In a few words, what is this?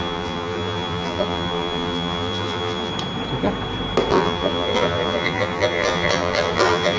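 mortar and pestle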